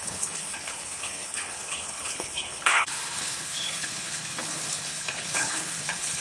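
Aromatics frying in hot mustard oil in a clay pot, a steady sizzle with small crackles, while a wooden spatula stirs and scrapes them. A short loud burst about two and a half seconds in, and the sound cuts out briefly near the end.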